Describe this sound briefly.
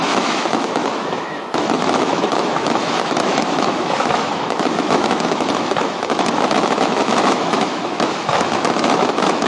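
Fireworks display: a continuous barrage of aerial shells bursting, many overlapping bangs with no break.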